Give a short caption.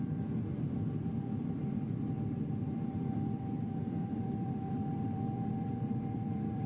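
Boeing 777-300ER's GE90-115B turbofan engines heard from inside the cabin over a loud, steady rumble.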